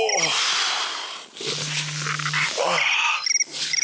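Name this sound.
chirping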